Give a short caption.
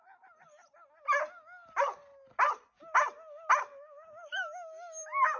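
A dog howling: long, wavering drawn-out howls.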